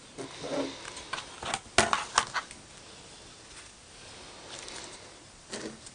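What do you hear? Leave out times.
Fabric marking pen drawing lines on small fabric squares held under an acrylic quilting ruler: soft rubbing and handling sounds with a few light clicks.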